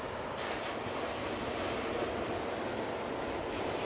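Steady rushing noise of ocean surf breaking along a beach, mixed with wind buffeting the microphone.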